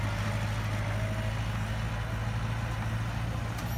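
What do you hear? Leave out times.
Small crawler bulldozer's diesel engine running steadily with a low, even hum as the dozer pushes soil.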